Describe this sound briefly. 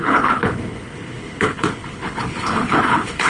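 Plastic clicks and short scrapes from a dot-matrix printer ribbon cassette being handled and its feeder mechanism fitted into place.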